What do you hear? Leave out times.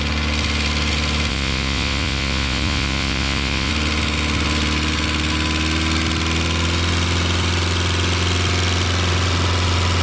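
D-Motor four-cylinder flathead, liquid-cooled, direct-drive aircraft engine running steadily at idle, turning a demonstration disc instead of a propeller.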